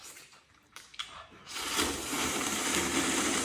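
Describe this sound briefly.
A person slurping noodles in broth from a bowl.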